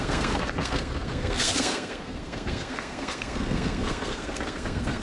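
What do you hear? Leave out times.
Wind buffeting the camera microphone of a mountain bike moving fast over rocky trail, with steady rumble and many small clatters from the tyres and bike over rock.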